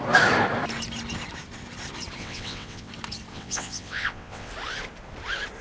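Thin static rappel cord being hauled hand over hand, sliding through the hands and through a screw link overhead to pull the rope down: a run of faint, irregular rustling swishes, the strongest just at the start.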